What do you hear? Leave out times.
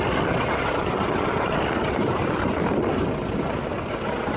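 Steady noise of a vehicle driving along an unpaved country lane: engine and tyre rumble with no distinct events.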